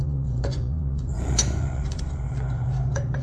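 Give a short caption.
Metal hand tools and bolts clinking and clicking against the ATV's steel suspension parts as A-arm bolts are undone and pulled out, in many scattered sharp strikes. A steady low hum runs underneath.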